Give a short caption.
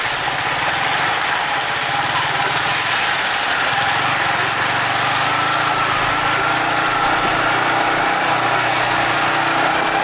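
Yamaha motorcycle ridden slowly over a rough gravel track, its engine running at low revs under a steady hiss of wind and tyres on stones.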